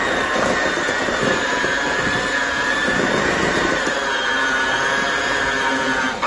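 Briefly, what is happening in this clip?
Electric hand mixer running on low speed, its beaters whipping cream cheese, butter and powdered sugar into frosting in a glass bowl.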